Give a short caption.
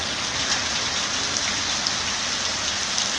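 Heavy rain falling steadily on wet paving and asphalt, an even, unbroken hiss of rain.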